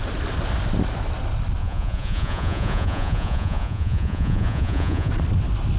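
Steady low rumbling noise on the microphone, growing louder near the end.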